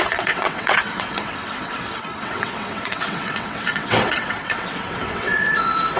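Metal hand tools clinking and tapping against engine parts in a string of sharp, irregular clicks, with a brief two-pitched tone near the end.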